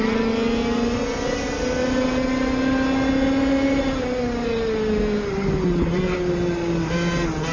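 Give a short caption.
IAME KA100 100cc single-cylinder two-stroke kart engine at racing speed, heard onboard. Its pitch climbs along the straights and drops several times for the corners.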